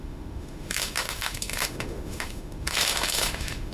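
Small clear plastic zip-lock bags filled with square diamond-painting drills crinkling as they are handled, in two short bursts, one about a second in and one near three seconds.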